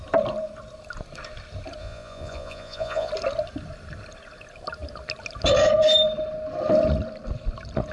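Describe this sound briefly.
Sea water heard through an underwater camera: muffled sloshing and gurgling bubbles over a steady hum.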